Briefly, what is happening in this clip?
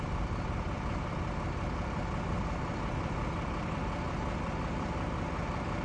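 An engine running steadily at idle.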